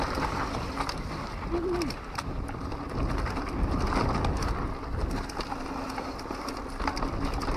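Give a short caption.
2015 Pivot Mach 6 full-suspension mountain bike running fast down a rough dirt trail: tyres rolling over dirt, with the bike rattling and knocking over bumps and air rushing past the camera.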